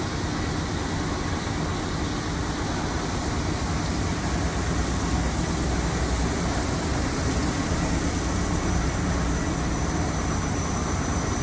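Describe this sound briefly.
Machinery of an artificial marble production line running.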